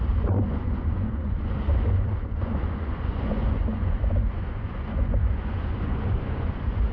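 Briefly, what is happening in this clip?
Strong wind buffeting the microphone, mixed with water rushing, while windfoiling; the level surges and falls throughout.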